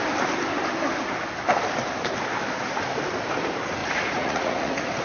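Pool water splashing and churning as swimmers paddle foam boards with their arms, with one sharp hit about one and a half seconds in.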